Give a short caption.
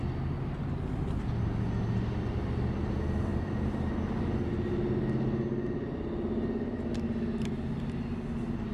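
Freight train passing.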